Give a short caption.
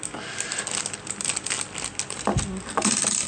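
Cardboard toy-car box being opened and handled with small clicks and rustles.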